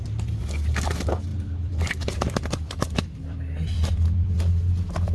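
Nylon cast net rustling and crackling as hands pull at its mesh to free fish caught in it, in a scatter of short sharp clicks, over a steady low hum.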